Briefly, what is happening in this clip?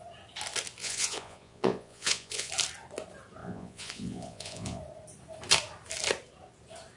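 Orange peel being torn off by hand: faint, irregular short tearing rasps as strips of peel pull away from the fruit.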